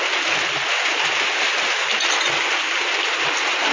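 A steady hiss with a few faint ticks and a small knock about two seconds in.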